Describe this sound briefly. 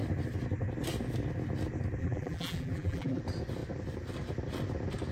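Plastic-gloved hands pressing chicken strips into dry panko breadcrumbs on a cutting board: soft scraping and crinkling with a few sharper crackles, over a steady low hum.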